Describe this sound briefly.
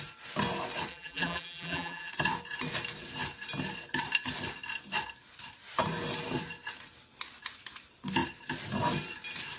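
Dried anchovies being stir-fried in a soy-sauce glaze, tossed with wooden chopsticks: rapid, uneven scraping and clattering of the chopsticks against the pan and the anchovies.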